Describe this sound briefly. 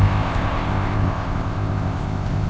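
Steady low engine drone and road noise from a moving car, with a few faint clicks.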